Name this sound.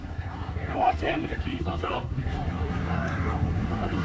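ATV engine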